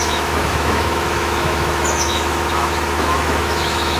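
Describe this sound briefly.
Birds chirping in short, high-pitched calls scattered throughout, over a steady background hum.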